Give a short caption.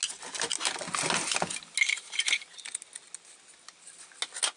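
Small metal tool clicking and scraping against a die-cast metal toy roller while it is being taken apart, with scattered sharp metallic clinks. There are two longer bouts of scraping and rattling.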